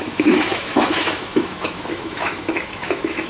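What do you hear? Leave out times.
A man biting into and chewing a flour-coated, air-fried chicken drumstick close to the microphone.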